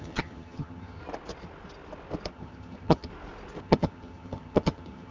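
A wooden rolling pin clicking and knocking against a steel rolling board as a folded paratha is dusted with flour and rolled out. The knocks are short and sharp at irregular spacing, several close together in the second half.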